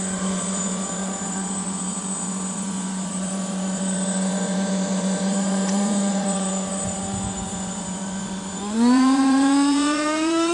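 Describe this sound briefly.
Seawind-X model plane's electric ducted fan starting up and running at part throttle with a steady whine.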